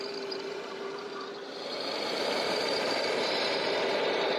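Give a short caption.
Radio-controlled scale street sweeper truck running, a steady motor hum with its round side brush turning against the floor.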